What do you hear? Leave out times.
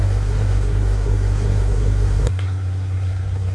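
Scion FR-S's 2.0-litre flat-four boxer engine starting up and running steadily at idle.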